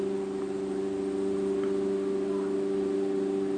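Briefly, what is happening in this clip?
Steady electrical hum.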